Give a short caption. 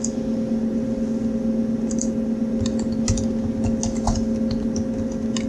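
Computer keyboard keys clicking in irregular runs as a terminal command is typed, over a steady low hum.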